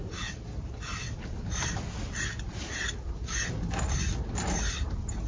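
Plastic grooming brush rasping through a cow's coat in quick, regular strokes about every half second. The cow is shedding heavily, and hair is coming out with each stroke.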